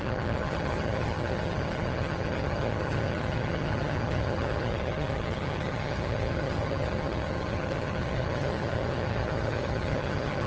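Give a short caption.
Compact tractor's engine running steadily while its front loader pulls on a strap to roll a heavy log over on a sawmill bed.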